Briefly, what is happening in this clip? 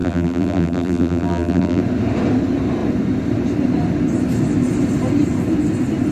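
Siemens B80 light-rail car running along its track, heard from inside the passenger cabin: a steady rumble of wheels on rail with a faint motor whine over it.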